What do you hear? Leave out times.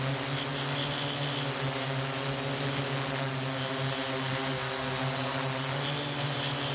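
Multirotor drone motors and propellers running steadily in a hover, a droning hum whose pitch wavers slightly as the motors adjust, with a thin high whine above it.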